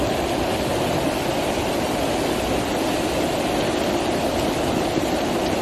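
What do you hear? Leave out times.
Heavy rain pouring down and floodwater rushing through a street: a loud, steady hiss.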